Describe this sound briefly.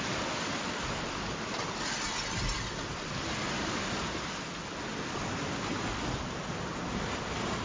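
Floodwater rushing steadily, with wind gusting on the microphone.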